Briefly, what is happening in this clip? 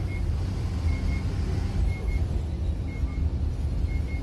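Iveco bus's diesel engine and road noise heard from inside the cab while driving: a steady low drone.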